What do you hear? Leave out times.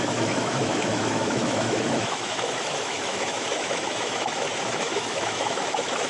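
Shallow mountain stream with barely any flow, trickling and splashing over rocks, with thin strands of a small waterfall spattering onto stone. The steady rush changes abruptly in loudness and pitch several times.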